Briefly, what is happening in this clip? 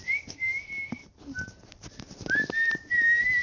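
A person whistling a tune in short, wandering notes, with scattered knocks and rustles from the handheld phone being moved about.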